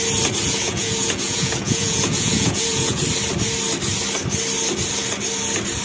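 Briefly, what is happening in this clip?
Canon PIXMA iP2770 inkjet printer printing: a steady mechanical whir as the print-head carriage runs back and forth.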